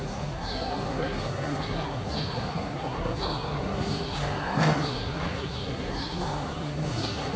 nizza, airport, terminal 1, departure gates & shopping zone
tweeting small birds in the departure zone of the airport, some announcements
soundmap international: social ambiences/ listen to the people in & outdoor topographic field recordings
28 July